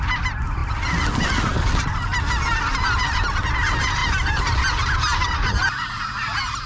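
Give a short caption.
A large flock of snow geese calling overhead: a dense, continuous chorus of overlapping high honks.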